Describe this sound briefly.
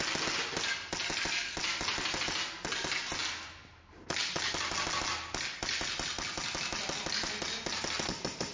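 Airsoft gun firing in long rapid full-auto bursts, a quick even rattle of shots.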